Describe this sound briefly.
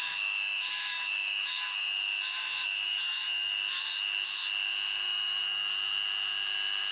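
Maxstar mini rotary tool running with a steady high whine.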